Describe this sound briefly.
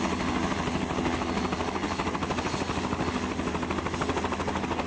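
Light turbine helicopter running on the ground with its main rotor turning, skids still on the pavement: a steady engine and rotor sound with several held tones that does not change.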